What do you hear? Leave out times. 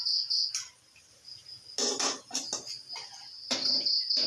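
Kitchen utensils knocking and scraping against a stainless steel pot of boiled corn, a scattering of short sharp clinks, over a steady pulsing trill of crickets.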